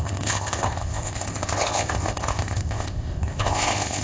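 Clear plastic packaging of a fishing lure crinkling and crackling as it is handled and turned over, with one sharp click about a second in.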